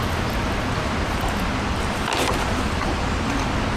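Steady low background rumble with one short, sharp sound a little over two seconds in.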